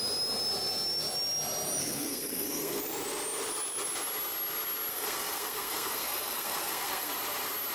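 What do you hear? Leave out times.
Kart's KingTech small turbojet engine at full throttle.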